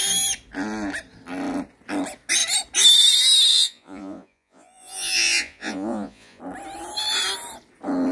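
A one-day-old piglet squealing over and over in short, piercing cries while it is held for clipping of its needle teeth with pliers: distress squeals at being restrained and handled. The longest and loudest squeals come about three seconds in and again near the end.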